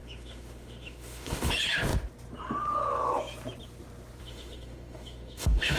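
Gamefowl hen held in the hands flapping her wings: a loud rustle about one and a half seconds in and another near the end, with a short call from her in between. Faint short high peeps, likely chicks, come through now and then.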